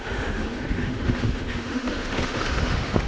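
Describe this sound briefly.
Wind rushing over the camera microphone and tyres rumbling on dirt as a mountain bike is ridden fast down singletrack, with scattered knocks and rattles from the bike over rough ground.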